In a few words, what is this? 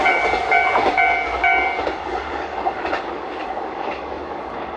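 passing train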